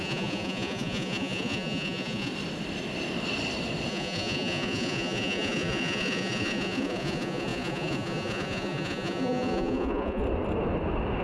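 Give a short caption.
Saab JAS 39 Gripen jet engine running on the ramp and taxiing with a steady high-pitched whine.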